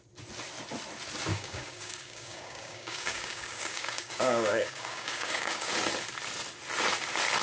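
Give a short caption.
Plastic bubble wrap crinkling and rustling as hands pull it apart and off a boxed vinyl figure.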